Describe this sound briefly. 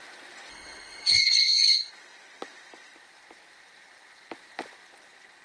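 A bird squawking.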